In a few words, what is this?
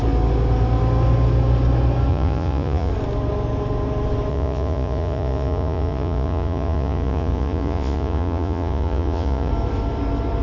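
bus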